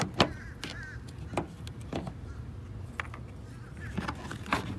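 Plastic push-pin clips being prised out of a Dodge Durango's radiator-support trim panel with a trim tool: a run of short, sharp clicks and snaps, about ten of them, irregularly spaced.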